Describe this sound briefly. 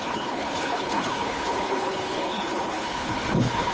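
Glass-bottom boat's engine running steadily under way.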